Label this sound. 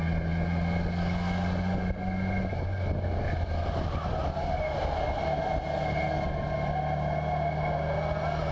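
race car engine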